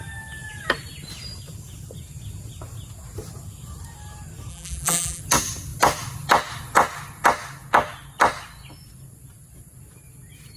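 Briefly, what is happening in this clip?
Birds calling throughout, with a few scattered knocks of wooden poles.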